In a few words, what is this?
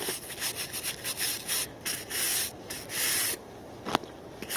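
rubbing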